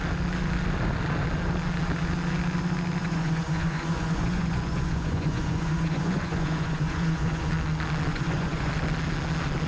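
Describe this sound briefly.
Hexcopter's six electric motors and propellers droning steadily in flight: a constant low hum over a broad rushing noise.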